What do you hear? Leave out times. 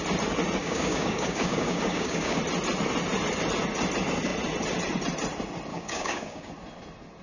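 Coaches of a passenger express train running through at speed: steady loud rumble of wheels on rail with clickety-clack over the rail joints.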